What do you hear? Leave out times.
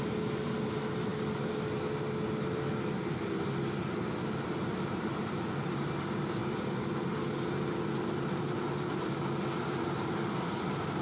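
John Deere 8R tractors pulling KMC six-row peanut pickers while harvesting: a loud, steady drone of diesel engines and the pickers' running machinery.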